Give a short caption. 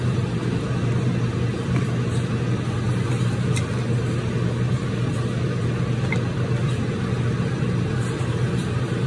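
Stove's exhaust blower fan running with a steady low hum. It has switched on by itself because the stove got too hot, and it will not turn off.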